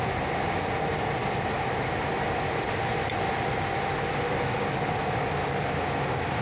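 Hardinge HLV-H toolroom lathe running steadily: a constant hum with a faint steady whine, and one sharp click about halfway through.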